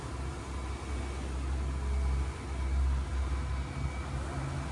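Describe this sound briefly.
Twin Suzuki 175 four-stroke outboard motors running at cruising speed, a steady drone with a thin whine, over heavy wind rumble on the microphone and rushing water from the wake.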